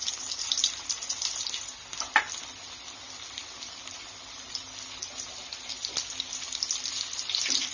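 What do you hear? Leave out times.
Batter-coated chicken pieces deep-frying in hot oil.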